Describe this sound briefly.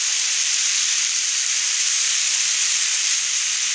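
GreenMax Tokyu 8500 series N-gauge model train running on viaduct track, a steady hissing rattle of its wheels and motor.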